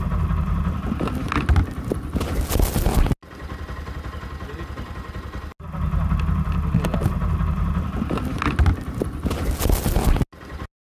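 Bajaj Pulsar NS200's single-cylinder engine idling steadily, with a few sharp knocks about two and a half seconds in and again near the end. The engine sound drops away for about two seconds after the first stretch, and everything cuts off suddenly near the end.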